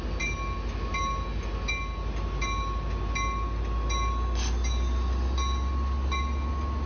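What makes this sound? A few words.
diesel locomotive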